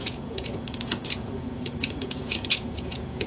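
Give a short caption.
Snap-off utility knife trimming the corner of a leather strap round a coin's edge in many short cuts against a cutting mat.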